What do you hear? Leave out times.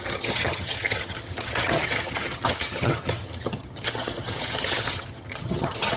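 Plastic shrink wrap crinkling and tearing as it is pulled by hand off a cardboard box, in irregular crackles with small knocks.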